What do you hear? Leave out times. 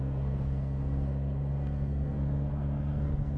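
Motorcycle engine running at steady revs while riding, its pitch holding even, under a steady rush of wind and road noise.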